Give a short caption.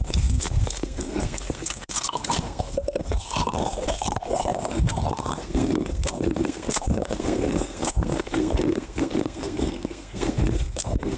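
Close-miked chewing of baked loess clay.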